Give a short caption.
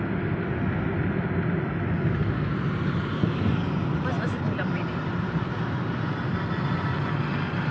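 Steady road and engine noise of a moving car, heard inside its cabin.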